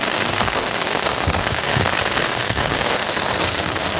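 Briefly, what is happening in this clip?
Heavy rain falling steadily on the fields, a dense even hiss.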